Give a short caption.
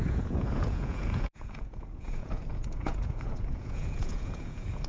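Wind rushing over the camera's microphone while a YT Jeffsy 29 full-suspension mountain bike rolls fast down a dirt forest singletrack, with a low rumble and small rattles from the tyres and bike over the ground.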